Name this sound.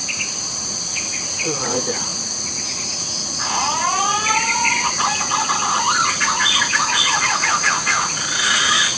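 insects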